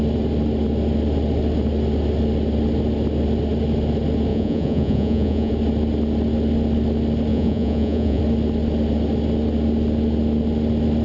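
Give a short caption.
Cessna 172SP's Lycoming IO-360 four-cylinder engine and propeller droning steadily in flight at constant power, loud and unchanging.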